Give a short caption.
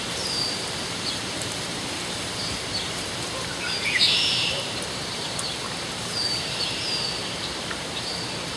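Mallard ducklings peeping.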